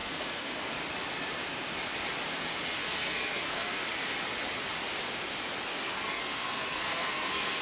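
Steady rushing roar of a waterfall, even and unbroken, with a faint thin tone about six seconds in.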